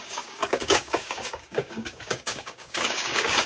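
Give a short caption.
Cardboard box being opened and rummaged through, flaps and packing rustling in irregular bursts.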